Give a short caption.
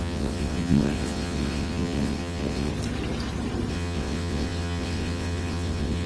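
Aquarium filter water trickling and splashing steadily into the tank over a low hum.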